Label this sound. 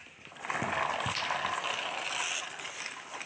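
toy truck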